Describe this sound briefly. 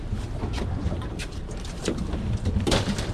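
Wind buffeting the microphone with a steady low rumble on an open boat deck, broken by several knocks and clatters from handling gear on the boat.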